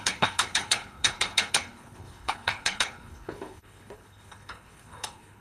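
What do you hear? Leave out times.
Shop press being worked while a connecting rod and crank pin are pressed into a motorcycle crankshaft flywheel, here a Honda Dash crank with a Yoko rod.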